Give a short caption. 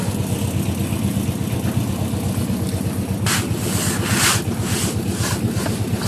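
Engine of concrete-pouring construction equipment running steadily.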